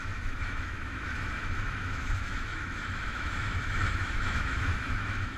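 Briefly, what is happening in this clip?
Head alpine skis sliding over snow with a steady hiss, and wind buffeting the body-mounted camera's microphone with a low rumble.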